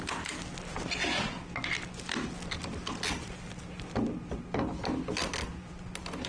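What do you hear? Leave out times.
Irregular clicks and clacks from a plastic model of a quick jaw-change lathe chuck as its jaws are worked with a T-handle wrench and reversed.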